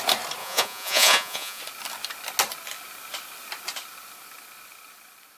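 Mechanical clicks and short whirs from a Sony SLV-R1000 Super VHS VCR as it is switched off, with one sharp click about two and a half seconds in and a few lighter ticks after it. The sound fades out near the end.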